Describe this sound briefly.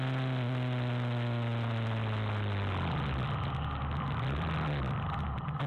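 Roadwin 125 cc motorcycle engine under way, heard from a camera mounted on the bike, over steady wind rush.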